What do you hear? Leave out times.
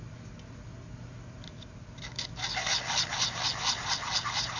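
A small machined brass die rubbed back and forth by hand on abrasive paper, sanding a face.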